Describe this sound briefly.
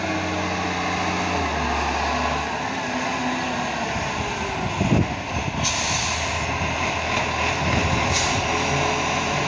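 Iveco ACCO side-loader garbage truck's diesel engine running and revving in steps while its Superior Pak hydraulic arm works, with short hisses of the air brakes and a few sharp knocks.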